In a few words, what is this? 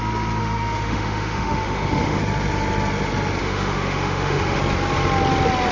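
tractor engine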